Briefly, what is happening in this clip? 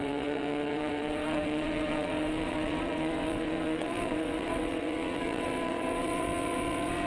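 Off-road race car's engine heard from inside the cockpit, running hard at high revs over a steady rumble of the dirt track.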